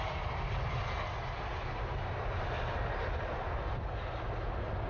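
Jet aircraft engine noise, a steady rush over a low rumble.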